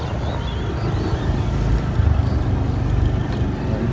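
A motor vehicle's engine running with a steady low rumble, with a few faint bird chirps above it.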